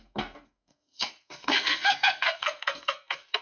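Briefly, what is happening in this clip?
A woman laughing.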